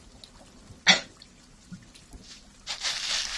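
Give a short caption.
Soft close-miked ASMR sounds.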